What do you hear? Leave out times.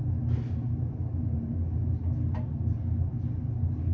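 A steady low mechanical hum that starts abruptly, with a few faint clicks and light taps on top.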